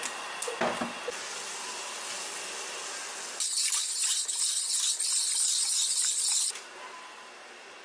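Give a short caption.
Kitchen work at a sink.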